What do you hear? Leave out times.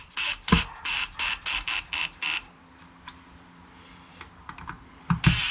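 Ryobi cordless impact driver driving wood screws through a subwoofer driver's mounting flange into an MDF box.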